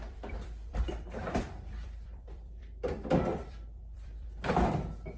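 A few knocks from a jug being handled, then a refrigerator door opening and shutting with a thump about four and a half seconds in, the loudest sound.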